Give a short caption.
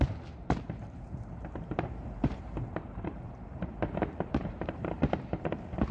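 Aerial fireworks display.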